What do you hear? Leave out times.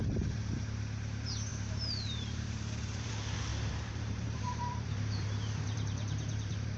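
Steady low hum of an idling engine.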